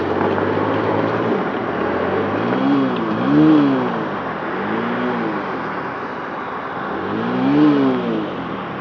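Motorcycle engine running under a steady rush of road and wind noise, revving up and back down three times.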